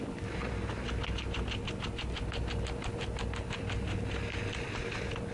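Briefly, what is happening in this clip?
A kitten play-fighting with a hand.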